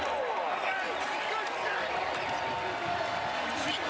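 Stadium crowd cheering and shouting just after a touchdown: a steady mass of many voices at once.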